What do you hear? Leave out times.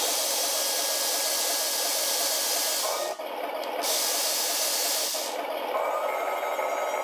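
Full-metal RC model tanks running.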